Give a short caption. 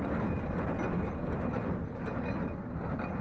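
Welger AP 53 small square baler running off a Fordson Dexta tractor's PTO as it takes in straw, with a steady mechanical clatter of its moving parts over the tractor engine.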